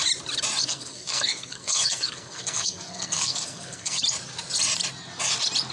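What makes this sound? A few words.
lovebird chick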